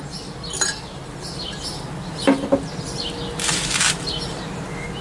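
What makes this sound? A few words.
vacuum chamber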